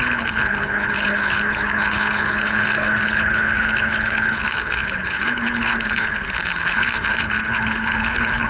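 Citroën AX GTi Group N rally car's 1.4-litre four-cylinder engine running hard at high revs, heard from inside the cabin, with a steady high whine alongside. The engine note drops slightly about half a second in and dips briefly twice more, around five and six and a half seconds in.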